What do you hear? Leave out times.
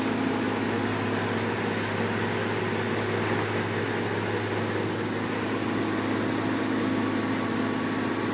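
Rice huller running steadily on its electric motor with a strong low hum, milling paddy into white rice.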